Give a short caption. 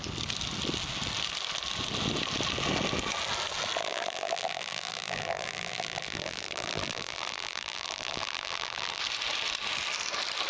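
Drift trike's hard rear wheels sliding and rolling down a tarmac path.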